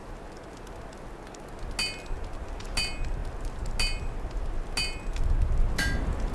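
Open fire crackling in a fireplace over a low rumble of storm wind that grows louder about one and a half seconds in. Five ringing metallic strikes come about a second apart, the last one lower in pitch.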